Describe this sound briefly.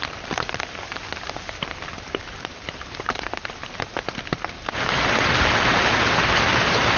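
Rain in a forest.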